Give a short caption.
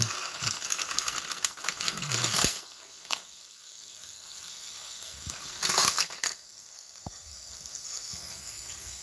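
Battery-powered Thomas & Friends toy train motors whirring, their wheels rattling on plastic track as the engines push against each other, with a few loud clattering knocks along the way.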